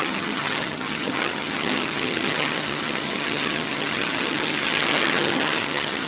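Surf washing and breaking around the pier pilings and into the shallows, swelling a little louder just past the middle, with wind buffeting the microphone.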